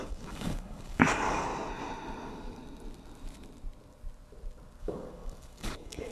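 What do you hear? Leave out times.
A person breathing audibly.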